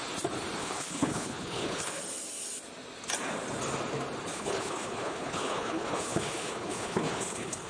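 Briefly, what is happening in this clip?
5-gallon bottle rinsing-filling-capping machine running: a steady spraying hiss.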